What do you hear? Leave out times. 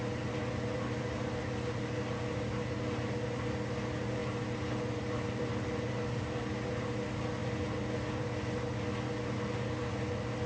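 A steady mechanical hum, with a low drone and several constant tones that do not change. There are no agitator strokes or sloshing.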